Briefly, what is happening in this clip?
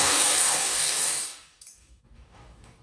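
Shop work on a Harley-Davidson Softail being stripped: scattered knocks and clinks of tools and parts.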